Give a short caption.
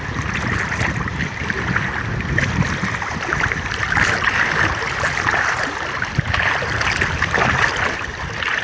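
Shallow sea water sloshing and splashing around the legs of people wading through it, a continuous wash dotted with small irregular splashes, with wind buffeting the microphone.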